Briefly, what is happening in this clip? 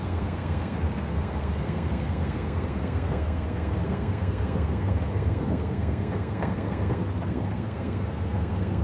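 Tatra T6B5SU tram running along the track, heard through an open side window: a steady low rumble.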